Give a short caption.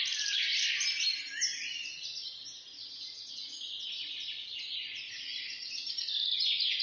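A chorus of small songbirds chirping and twittering together, many quick high notes overlapping without pause.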